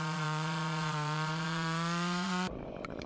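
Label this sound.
chainsaw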